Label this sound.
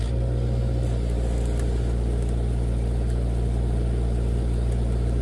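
welder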